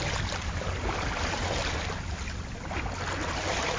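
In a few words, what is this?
rushing water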